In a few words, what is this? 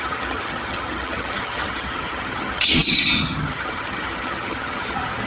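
food crumbling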